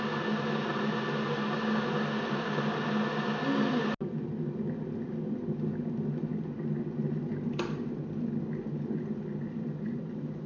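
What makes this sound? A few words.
kettle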